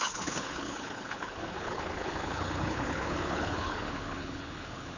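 Hyundai Grand i10 hatchback driving past on a tarmac road: engine and tyre noise swells to a peak about three seconds in, then fades as the car pulls away. A brief loud burst of noise right at the start.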